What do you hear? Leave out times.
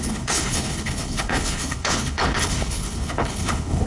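Chalk writing on a blackboard: irregular light taps and scratchy strokes as an arrow and a word are chalked out.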